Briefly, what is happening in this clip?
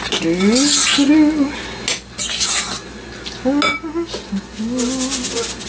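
Metal spoon stirring and scraping a tuna burger mixture in a glass mixing bowl.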